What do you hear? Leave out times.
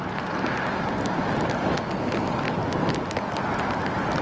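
A Kenworth T680 semi truck's diesel engine pulling away and driving past.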